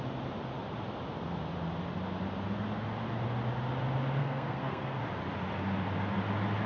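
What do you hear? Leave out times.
2018 Subaru WRX's turbocharged flat-four through a Greddy GPP RS cat-back exhaust, accelerating up through the gears. Its pitch climbs and drops with each shift, and it grows louder as the car comes closer.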